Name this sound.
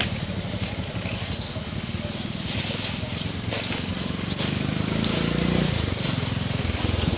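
bird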